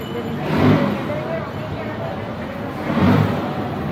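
Busy street sounds: road vehicles passing and people talking in the background, with two louder swells, about a second in and again past three seconds.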